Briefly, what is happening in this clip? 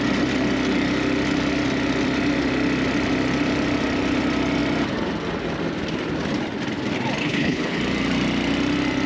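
Small engine of an off-road go-kart buggy running under way, just back in working order after a makeshift throttle-cable repair.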